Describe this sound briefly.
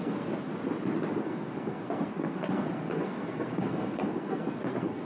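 Many fireworks and firecrackers going off at once in the distance: a dense, continuous crackle of pops and bangs, with a couple of louder bursts standing out.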